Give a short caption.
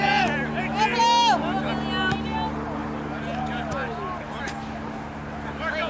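Outdoor shouting and calling from players and spectators at a youth soccer game.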